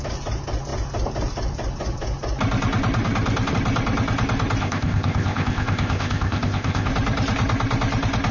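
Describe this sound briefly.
Outrigger fishing boat's engine running with a steady, rapid pulsing beat.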